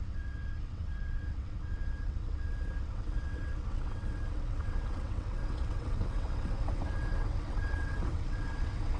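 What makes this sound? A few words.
truck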